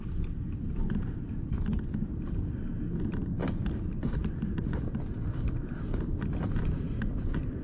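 Footsteps of a person walking, with irregular sharp clicks and snaps over a steady low rumble.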